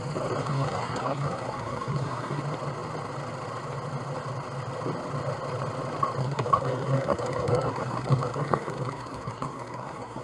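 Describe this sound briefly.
Light single-engine propeller aircraft's piston engine running steadily at low taxi power, a low drone, with a few sharp knocks.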